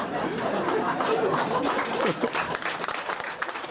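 Live comedy-club audience laughing and applauding.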